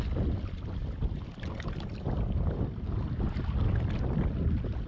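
Small boat under way at sea: wind rumbling on the microphone, with water splashing and slapping against the hull.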